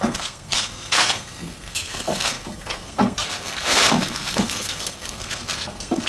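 A bag rustling and crinkling as it is handled, in a string of short rustles.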